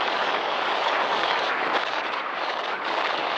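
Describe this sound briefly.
Airflow rushing over the microphone of a camera carried on a radio-controlled glider in flight: a dense rushing noise that wavers in loudness, with a few brief dips.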